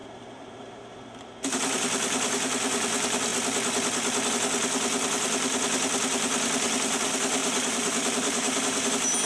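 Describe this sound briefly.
Teletype Model 33 clacking through a few single keystrokes, each one a short mechanical cycle.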